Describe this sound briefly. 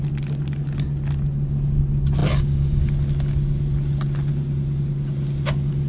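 Steady low engine drone holding one pitch, with a few light clicks and taps on top.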